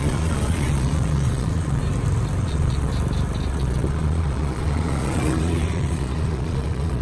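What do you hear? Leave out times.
Steady outdoor road-traffic noise of cars and motorbikes, with a few vehicles passing close.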